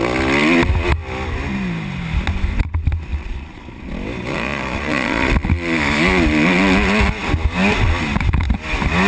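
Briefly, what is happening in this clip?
Motocross dirt bike engine revving up and down over and over as it is ridden around a dirt track, its pitch climbing and dropping with each stretch of throttle, with wind rumble on the microphone and knocks from the bumps.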